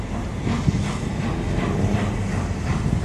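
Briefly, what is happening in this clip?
Peppercorn A1 Pacific steam locomotive 60163 Tornado drawing its train of coaches slowly, with a steam hiss and a run of clicks from the wheels on the track, growing louder as it approaches.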